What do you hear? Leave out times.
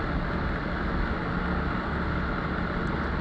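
Steady low hum and hiss of background noise.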